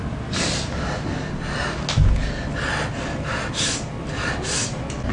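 A man breathing hard in quick, ragged gasps, about two a second. A dull thump sounds a little over one and a half seconds in.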